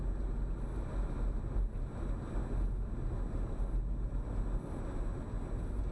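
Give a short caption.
Car cabin road noise at driving speed: a steady low rumble of tyres and engine.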